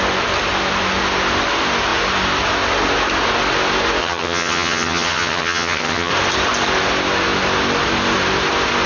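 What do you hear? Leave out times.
Steady background noise, like a fan running.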